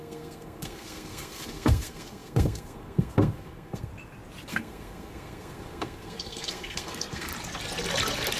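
Several dull knocks in the first half, then water poured from a jug, splashing in a steady stream through the last couple of seconds.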